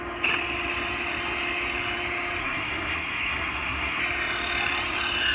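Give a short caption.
Shop-vac-powered carpet extractor motor running steadily with a constant hum.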